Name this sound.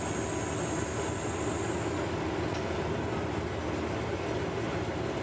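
diesel train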